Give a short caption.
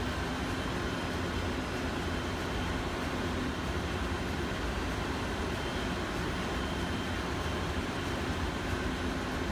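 Loud, steady drone of a ship's engine room machinery running, with a few constant hums and whines over it.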